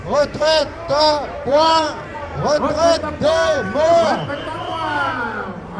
Pl. du Maréchal Foch, Arras, France - Arras - Manifestation - 2020
Arras (Pas-de-Calais)
Sur la place de la gare, manifestation contre la réforme des retraites (sous la présidence d'Emmanuel Macron).
revendications et slogans.
24 January 2020, 10:00